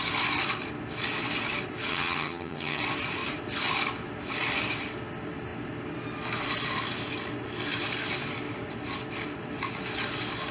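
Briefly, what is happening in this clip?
A concrete finishing hand tool scraping back and forth along the edge of a fresh concrete slab.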